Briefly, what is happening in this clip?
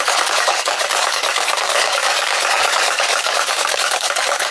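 Plastic slide pump of a toy pressurized water blaster worked back and forth quickly, a fast, even run of plastic strokes. The pumping builds air pressure in the blaster's water tank.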